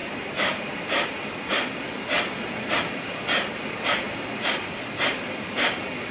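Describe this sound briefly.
Kapalabhati breathing.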